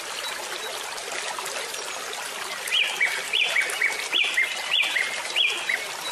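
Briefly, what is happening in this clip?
Small woodland stream running over rocks in a steady rush. A songbird sings about six short phrases of quick, high notes over it, louder than the water.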